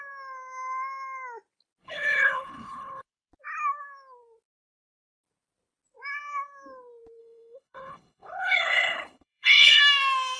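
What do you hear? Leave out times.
Domestic cats meowing: a string of separate meows of varying pitch, most short and arching.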